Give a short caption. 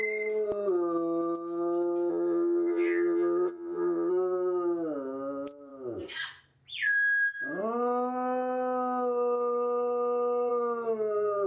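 Bloodhound howling.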